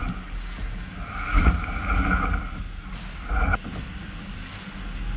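Wind and rushing water on a sailing yacht heeled over in strong wind as its spinnaker is hoisted and fills. There are louder slaps or knocks about one and a half and three and a half seconds in, and a high whine comes and goes in short stretches.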